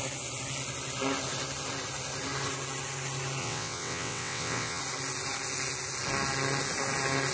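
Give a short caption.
Kärcher HDS 13/20 diesel-heated hot-water pressure washer running, its 200-bar jet spraying steadily onto a wooden board. A constant hiss of spray sits over the machine's steady hum.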